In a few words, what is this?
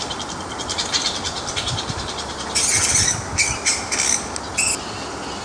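bird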